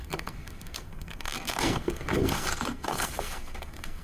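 Utility knife blade cutting through a hard plastic clamshell blister pack, the stiff plastic giving irregular sharp clicks and snaps as it is sliced.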